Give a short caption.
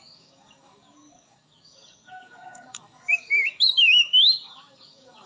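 Oriental magpie-robin (kacer) singing.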